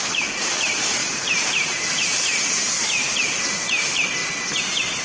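A bird calling in short descending chirps, mostly in pairs, repeating every half second or so, over a steady high drone of insects. There are a couple of soft rustles near the start.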